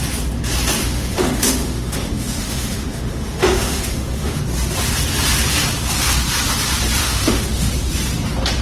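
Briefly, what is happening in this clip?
Thin clear plastic protective bag crinkling and rustling as it is pulled off an RC truck and bunched up in the hands, a dense run of small crackles.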